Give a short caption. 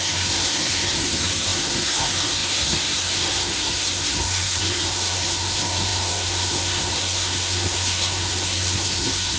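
UDM-2216 CNC machining center milling steel with a Palbit Tetrafeed high-feed face mill (five inserts) in an interrupted cut over holes.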